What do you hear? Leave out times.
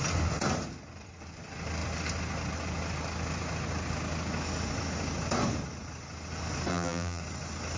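Mitsubishi Fuso six-wheel dump truck's diesel engine running while the truck tips its bed to dump a load of soil. The engine revs up at times and idles between.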